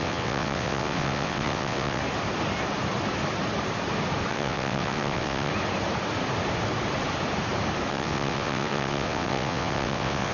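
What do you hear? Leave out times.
Loud, steady rush of a waterfall close by, water plunging over a sandstone ledge and splashing onto the rock below, with no let-up.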